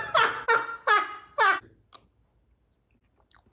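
A man laughing in short bursts that fall in pitch, about five in the first two seconds, then the sound cuts off abruptly to silence.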